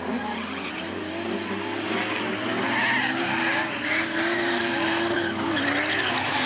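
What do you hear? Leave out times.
Drift car engines revving hard, the pitch rising and falling with the throttle, over the hiss and squeal of spinning tyres.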